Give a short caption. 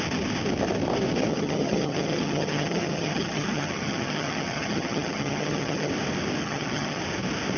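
Wind buffeting the microphone over the rush of ocean surf, a loud, steady noise with no distinct events.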